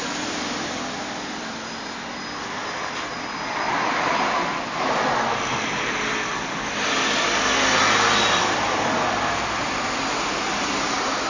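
Motor vehicle noise, swelling louder twice, about three and a half and about seven and a half seconds in, then fading near the end.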